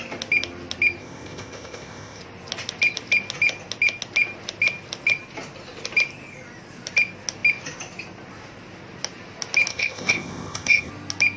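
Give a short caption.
Furuno GP-32 GPS navigator's key beeps: about twenty short high beeps, some single and some in quick runs, as the arrow keys are pressed to enter a waypoint name. A low steady hum runs underneath.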